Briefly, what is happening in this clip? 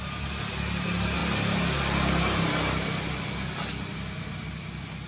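Steady high-pitched drone of a chorus of insects.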